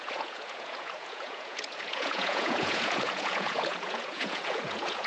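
Flowing river water rushing steadily, with splashing of someone bathing in it that grows louder about one and a half seconds in.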